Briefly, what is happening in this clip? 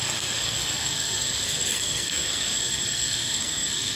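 Outdoor ambience: a steady high insect drone over a low rumble.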